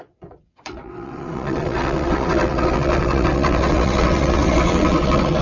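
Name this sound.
drill press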